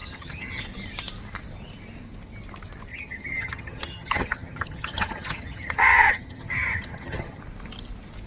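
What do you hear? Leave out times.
House crows cawing.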